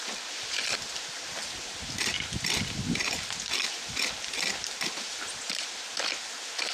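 A short-handled hoe chopping into hard clay soil, a sharp strike about every half second, with scraping and crumbling of loosened earth between strokes.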